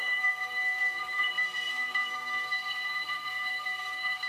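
Warning bells of a Dutch automatic half-barrier level crossing ringing in rapid, even strokes, signalling that a train is approaching while the barriers come down.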